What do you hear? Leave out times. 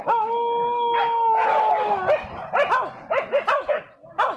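A pack of boar-hunting dogs barking and yelping in quick, overlapping barks.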